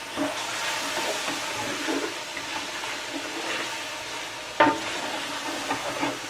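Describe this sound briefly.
Tomato, onion and spice masala sizzling in oil in a large metal pot while a spoon stirs it, scraping the pot now and then: the bhuna (frying-down) stage of a curry base.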